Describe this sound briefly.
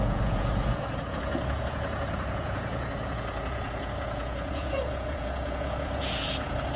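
Diesel engine of a 2010 Kenworth T660 day cab truck tractor idling steadily.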